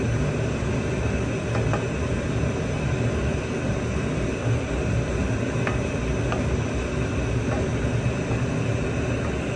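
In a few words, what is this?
frying pan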